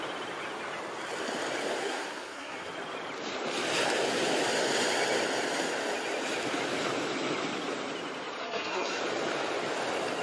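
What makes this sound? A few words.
ocean waves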